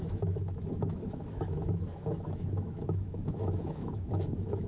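Outrigger fishing boat's small engine running steadily, with light clicks over it.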